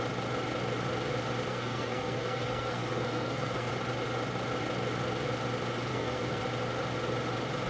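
Steady mechanical whirr of a Super 8 film projector running: a constant motor hum with an even hiss and no change in pace.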